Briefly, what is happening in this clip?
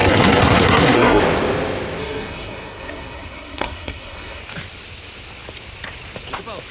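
Automatic gunfire.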